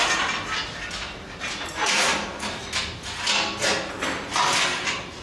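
Irregular clattering and scraping of a steel band saw blade and machine parts being handled as the blade is fitted onto the band wheels of a Pilous CTR 800 S log band sawmill. There are sharp knocks and rattles several times a second, with the loudest ones about two seconds in and again near four and a half seconds.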